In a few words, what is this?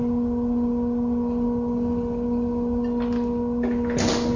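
pottery wheel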